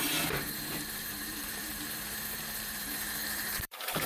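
A brief scrape of a wooden spatula in a frying pan of tomato and spinach sauce at the start, then a steady low hum that breaks off abruptly near the end.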